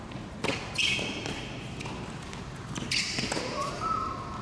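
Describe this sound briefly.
Tennis rally on an indoor hard court: sharp racket strikes and ball bounces at irregular intervals, ringing in a large hall.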